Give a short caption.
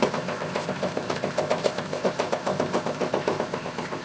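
Case steam traction engine.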